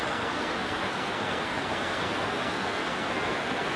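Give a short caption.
Heavy whitewater rushing and crashing over boulders in high flow: a steady, even rush with no breaks.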